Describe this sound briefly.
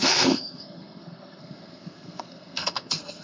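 Scattered light clicks and taps of a screwdriver and fingers on the plastic underside of an HP 6530b laptop as its keyboard screws are loosened.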